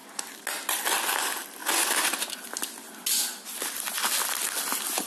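Snap-off utility knife cutting open a padded paper mailer, with the paper crinkling and rustling as it is handled and a few sharper crackles along the way.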